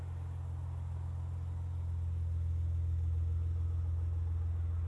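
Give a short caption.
Maserati Levante GranSport's twin-turbo V6 idling steadily in Sport mode with a deep low exhaust hum, heard from outside the car.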